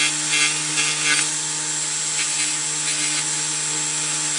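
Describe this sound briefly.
Dremel Moto-Saw compact scroll saw running with a steady hum, its blade cutting through thin fibreboard, with stretches of rasping as the blade bites into the wood.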